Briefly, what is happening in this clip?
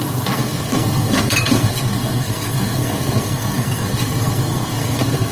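Ceramic bowls and utensils clinking on a steel counter: a handful of sharp clinks.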